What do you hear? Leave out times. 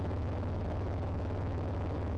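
Tecnam P92 Echo Super light aircraft's Rotax 912 four-cylinder engine and propeller running steadily: a loud, unchanging drone with a strong low hum.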